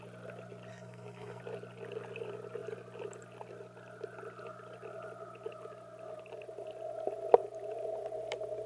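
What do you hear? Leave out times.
Muffled, steady underwater hum picked up through an action camera's sealed waterproof case.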